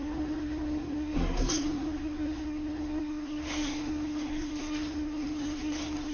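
A steady humming tone, with a few faint clicks and rustles from metal knitting needles and yarn being worked by hand.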